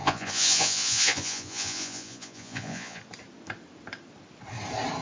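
Stylus drawn along the grooves of a Simply Scored scoring board, scoring a sheet of designer paper. A scratchy rubbing stroke comes about half a second in, with fainter rubbing and a few light clicks after it.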